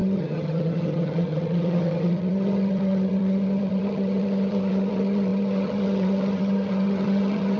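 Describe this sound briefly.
Ford Super Duty pickup's Power Stroke V8 diesel held at high revs under full load while dragging a pulling sled.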